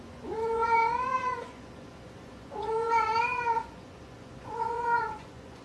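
A cat meowing three times, each a drawn-out call with a slight wavering rise in pitch, the third one shorter.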